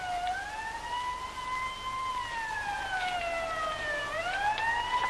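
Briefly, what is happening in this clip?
A siren wailing. Its tone slides slowly down, swings back up and holds, in a slow repeating rise and fall.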